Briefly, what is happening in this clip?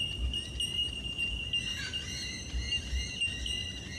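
Australian bush ambience: many small birds chirping and twittering over a steady, high-pitched insect drone, with a low rumble underneath.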